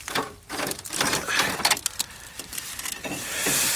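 Handling noises of a short length of old galvanized water pipe being pulled free and turned in the hand: a string of irregular knocks and scrapes, with a denser rustle about three and a half seconds in.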